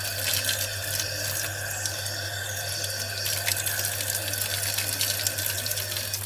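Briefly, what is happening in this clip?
Water running from a tube onto a cellulose sponge as it is wetted, splashing down into a plastic basin, with a faint steady whistle in the flow.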